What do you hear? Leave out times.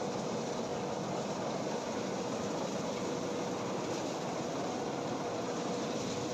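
Tracked rice combine harvester running steadily while cutting and threshing paddy: a loud, unbroken machine drone with a constant hum.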